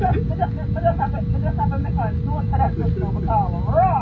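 A man's voice talking over the steady low rumble of a car's cabin, with a faint steady hum underneath.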